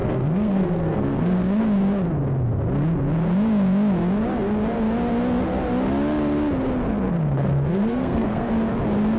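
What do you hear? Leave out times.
Speedway race car engine running hard, its pitch dropping repeatedly as the throttle comes off and climbing again as it goes back on.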